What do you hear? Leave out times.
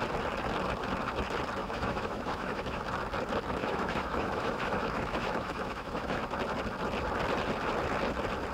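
Steady rain falling on a minivan's roof and windshield, heard from inside the cabin: an even hiss dotted with many small drop ticks.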